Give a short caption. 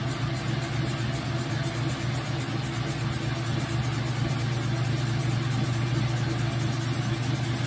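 Whirlpool washing machine running: a steady low motor hum with a hiss over it.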